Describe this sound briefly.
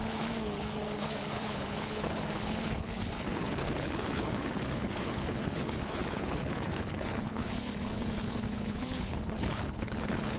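Motor hum running steadily at several pitches that waver slightly.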